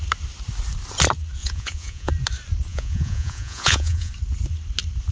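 Small Hultafors axe chopping firewood into kindling: two sharp strikes about two and a half seconds apart, with light knocks and clatter of wood pieces between.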